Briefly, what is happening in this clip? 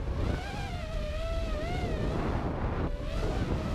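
FPV freestyle quadcopter's brushless motors and propellers whining in flight, heard from the GoPro on board, with rushing air.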